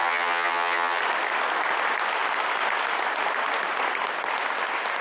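A large audience applauding steadily, many hands clapping at once, with one sharper knock standing out near the end.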